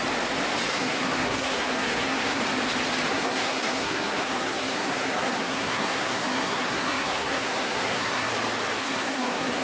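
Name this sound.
rain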